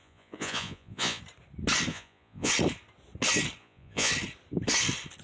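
Pogo stick bouncing on a concrete driveway: about eight landings at a steady rhythm, roughly one every three-quarters of a second, each a sharp hit.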